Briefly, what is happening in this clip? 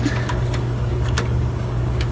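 Scattered light clicks and taps of hands working loose parts inside a metal desktop computer case.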